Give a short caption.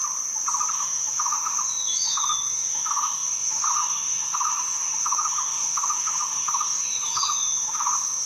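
Forest insect chorus.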